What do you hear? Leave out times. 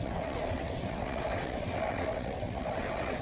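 Deutsche Bahn ICE 3 high-speed electric train passing close by.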